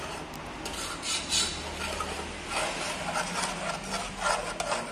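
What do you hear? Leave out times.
Spoon stirring thick oat porridge in a metal saucepan: a continuous rasping scrape against the pot, with a few sharp clicks of the spoon on the pot.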